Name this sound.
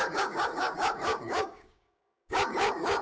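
dog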